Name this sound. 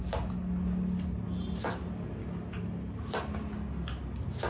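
playing cards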